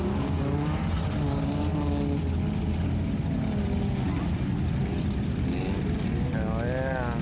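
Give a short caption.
Suzuki Samurai engine working in a deep mud hole, its pitch rising and falling slowly as the throttle comes on and off.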